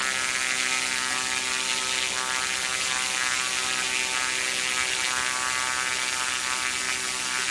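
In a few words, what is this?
model aircraft motor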